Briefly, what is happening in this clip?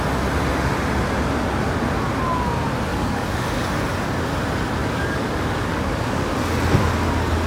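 Road traffic queued at a junction, a steady low rumble of idling and slowly moving engines.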